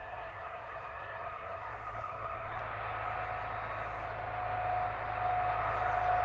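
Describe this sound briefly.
DB Class 218 diesel-hydraulic locomotive hauling a passenger train as it approaches, its diesel engine growing steadily louder.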